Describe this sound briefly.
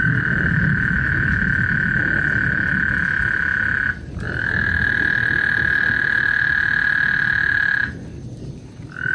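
Frogs trilling.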